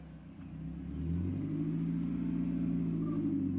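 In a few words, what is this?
car engine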